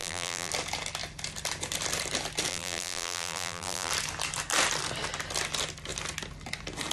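A crinkly plastic chocolate wrapper being worked open by hand: continuous irregular crackling and rustling, with the loudest crackle about four and a half seconds in.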